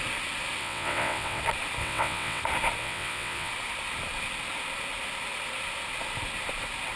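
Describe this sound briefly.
Steady rush of white water tumbling down a rocky river cascade.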